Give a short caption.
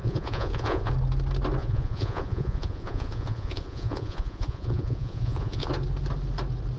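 Rain hitting a car's windshield and roof, heard from inside the moving car: many irregular sharp drop hits over a steady low rumble of road noise.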